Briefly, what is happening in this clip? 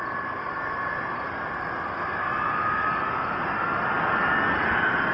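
B-52 bombers' jet engines running as they taxi: a broad rush with steady high-pitched whines.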